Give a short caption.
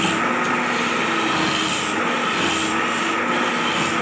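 Belt-driven wood lathe running with a steady hum while a hand-held turning chisel scrapes and cuts the spinning wooden cot-leg blank, a continuous rasping of steel on wood.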